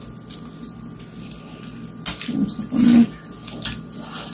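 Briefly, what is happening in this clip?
Soft, faint patter and squish of wet cut beef tripe pieces being scraped off a board with a knife and dropped into a metal pan.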